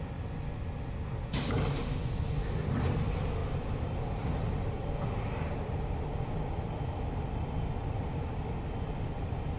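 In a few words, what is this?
train doors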